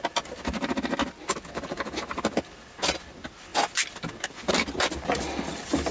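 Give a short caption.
Scattered, irregular clicks, taps and light scrapes of a small hand tool and screws against the metal case of an EIP 575 microwave frequency counter as its corner stickers and cover screws are taken out.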